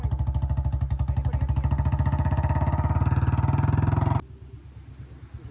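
Motorcycle engine running close up while riding, a fast steady firing pulse with a deep rumble. About four seconds in it drops abruptly to a much quieter running sound.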